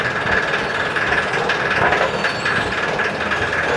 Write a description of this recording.
Recording of squeaking and gabbling moving staircase. Recorded with Olympus LS-P4